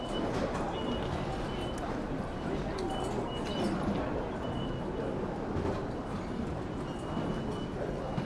hamamatsucho station, tokyo - metro voices